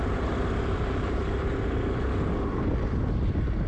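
A motorbike being ridden: a steady rumble of engine and wind on the microphone, with a faint steady engine hum above it.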